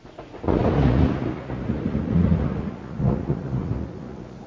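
Thunder: a sudden loud peal about half a second in that rolls on as a deep rumble, swelling again around three seconds and slowly fading.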